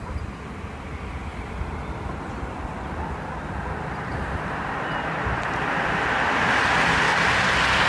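A road vehicle approaching, its tyre and engine noise swelling steadily over the last few seconds to a peak near the end as it passes.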